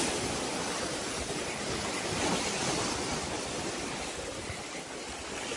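Wind buffeting the microphone over the wash of sea waves, a steady rushing noise that slowly eases.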